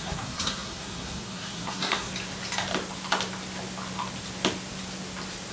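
A few irregular light clicks and taps, the sharpest about four and a half seconds in, over a steady low hum, around a Dalmatian wearing a basket muzzle.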